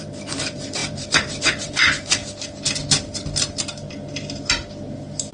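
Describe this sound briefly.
Serrated knife slicing through the crisp crust of a pan-fried yufka börek: irregular crunching and crackling as the blade saws through the pastry.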